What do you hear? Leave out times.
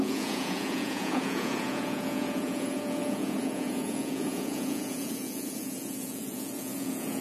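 Kobelco Geospec hydraulic excavator's diesel engine running steadily, a constant hum, with a few faint clicks.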